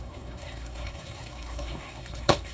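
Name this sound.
hammer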